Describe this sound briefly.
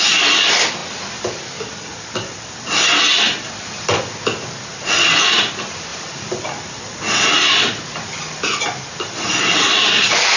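Mini diamond whetstone on a wooden handle stroked along a steel knife edge in a guided sharpening jig.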